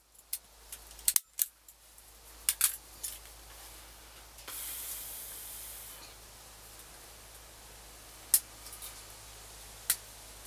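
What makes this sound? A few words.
wind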